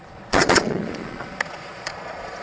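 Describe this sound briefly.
Gunfire from an M4-style AR-15 carbine.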